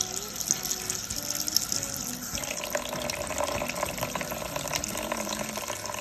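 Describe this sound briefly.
Water from a kitchen tap running into a bowl of raw chicken halves as they are rinsed.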